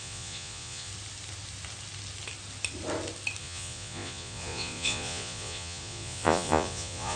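Chopped carrot, beans and moong dal sizzling quietly in oil in a non-stick kadai, a steady hiss. A spoon makes a few light clicks and knocks on the pan as salt is added, with a cluster of them near the end.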